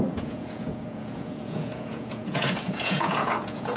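Handling clatter of a Yuneec Typhoon G quadcopter being turned over and set down on a table: a click at the start, then a run of quick clicks and knocks in the second half.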